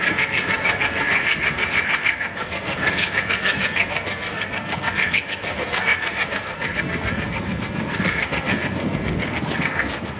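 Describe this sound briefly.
WDM-3A diesel locomotive accelerating hard with a passenger train, its 16-cylinder ALCo engine chugging while the coaches clatter over the rail joints.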